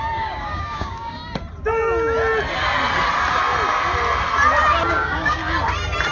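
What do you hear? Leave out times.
A crowd of girls cheering and shouting together in high voices, breaking off sharply a few times and starting again.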